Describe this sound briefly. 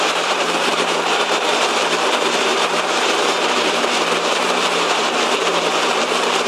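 Turbocharged four-cylinder engine of a modified car running steadily at an even speed on a dyno, not being revved, with a constant low hum and a loud rushing noise.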